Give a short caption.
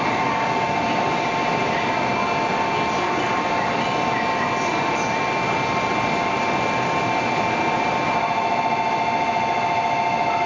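A JR East 200 series Shinkansen trainset stands at the platform with a steady, loud hum of running equipment.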